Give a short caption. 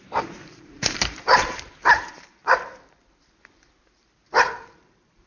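Dog barking.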